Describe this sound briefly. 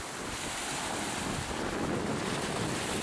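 Small waves breaking and washing up on a sandy beach.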